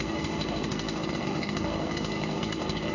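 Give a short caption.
A Stihl carving chainsaw running steadily, very faint and close to silence.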